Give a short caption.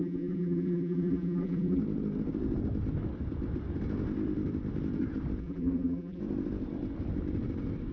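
Dirt bike engine running as it is ridden along a dirt trail, its pitch rising and falling again and again as the throttle opens and closes.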